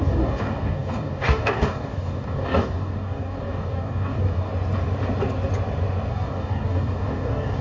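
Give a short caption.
Hyundai crawler excavator's diesel engine running steadily under working load.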